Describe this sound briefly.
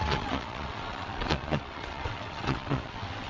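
Fireworks going off: a string of irregular sharp bangs over a steady low rumble.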